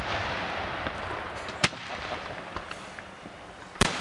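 Aerial fireworks shells bursting in the sky: two sharp bangs, about two seconds in and near the end, with a few smaller pops between them.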